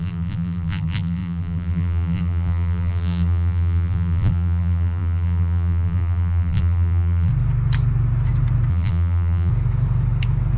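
Small sharp metallic clicks now and then as the distributor's mechanical advance parts (plate, weights, retaining clip) are handled and seated, over a steady low machine hum.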